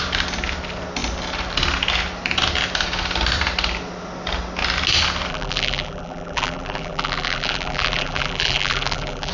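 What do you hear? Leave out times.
Typing on a computer keyboard: irregular runs of key clicks as a line of text is entered.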